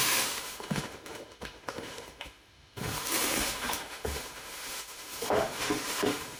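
Tissue paper and a plastic mailer bag rustling and crinkling as a new pair of shoes is lifted out of a shoebox, with a couple of sharp knocks about two-thirds of the way through.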